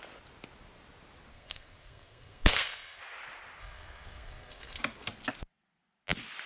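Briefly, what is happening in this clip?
A .22 LR shot from a Savage Rascal rifle.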